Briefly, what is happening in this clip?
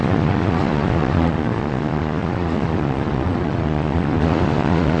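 Outdoor downtown street ambience: a steady, noisy rumble of traffic with wind on the microphone, the background shifting abruptly a few times as the clips change.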